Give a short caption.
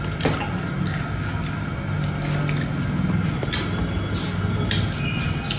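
A person eating rice by hand from a plate: faint wet mouth and finger sounds of mixing and chewing, with a few sharp clicks scattered through it. A steady low hum runs underneath.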